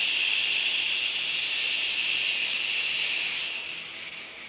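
A long, steady 'shh' exhaled through the lips, the liver healing sound of a breathwork exercise, tapering off and ending about four seconds in.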